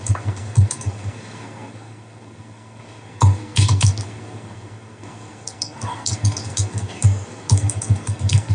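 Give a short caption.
Computer keyboard typing in quick runs of keystrokes.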